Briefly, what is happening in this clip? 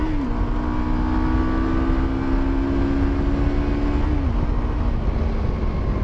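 Motorcycle engine accelerating up through the gears: the pitch rises.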